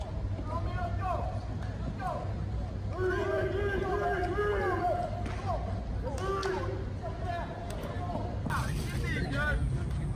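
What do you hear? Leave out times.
Ballpark sound.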